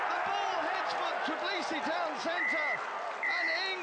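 Many voices shouting and cheering, with applause, at the end of a rugby match. A high, steady whistle sounds twice in the second half, fitting a referee's full-time whistle.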